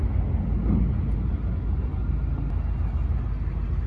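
Ford F-250 pickup truck's engine running with a steady low rumble as the truck rolls slowly forward.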